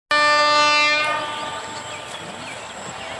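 Train horn giving one short, steady blast of about a second that cuts off, followed by birds chirping over quiet outdoor background.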